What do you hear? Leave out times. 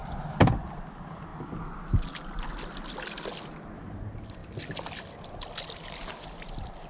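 Knocks and small clicks of gear being handled in a small fishing boat, over a low rumble.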